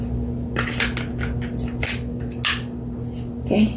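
Sharp clicks of a Glock 43X being handled as a loaded magazine is pushed into its grip. There are three distinct clicks, about one, two and two and a half seconds in, and the last is the loudest.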